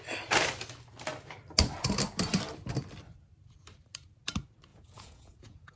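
Handling noise from a camera being moved and set up: a run of clicks, taps and knocks, the loudest about two seconds in, then a single knock later.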